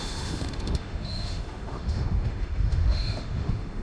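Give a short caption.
Wind on the microphone and small waves slapping against a kayak's hull, a steady low rush of noise that swells and eases.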